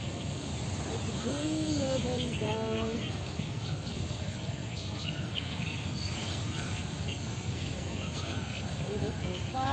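Outdoor ambience: a steady low background noise with small birds chirping and giving short whistled calls throughout, and a few lower, longer calls about one and a half to two and a half seconds in and again near the end.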